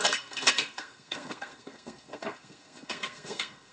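Irregular clicking and scraping of a small metal lock being pushed into and worked in the lock hole of a candy vending machine's lid.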